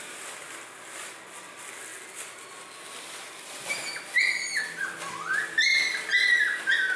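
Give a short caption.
Cocker Spaniel puppies whining.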